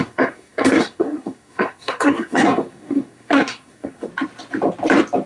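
Chrome sockets clacking and scraping against a red plastic tool case as a deep socket is pushed back into its tight-fitting slot: a run of irregular sharp clicks and knocks.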